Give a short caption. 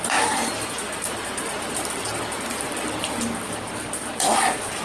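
A steel spoon scooping cooked prawns from a non-stick frying pan.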